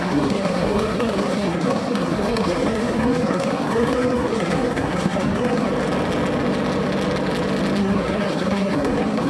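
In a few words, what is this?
race car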